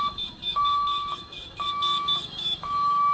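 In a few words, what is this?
crossing buzzer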